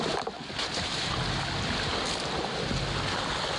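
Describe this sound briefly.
Wind rustling over the microphone, with the Subaru Forester's flat-four engine running at low revs underneath as the car crawls along a rutted dirt track.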